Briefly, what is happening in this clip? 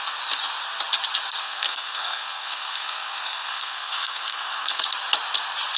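A tit pecking at a suet cylinder in a wire spiral feeder: irregular sharp taps and clicks in quick runs.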